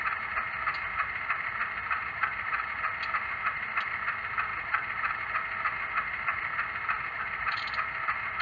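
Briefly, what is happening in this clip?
LokSound Select sound decoder in an HO-scale GE U25B locomotive model, playing its idling diesel engine sound through a small speaker, thin and without bass. Over this it plays the spitter valve, the reservoir drain's short hissing spits of air.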